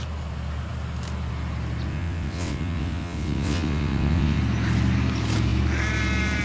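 Pickup truck engine idling: a steady low hum that swells around the middle and eases near the end. Faint rustles and clicks come from a round hay bale's net wrap being handled.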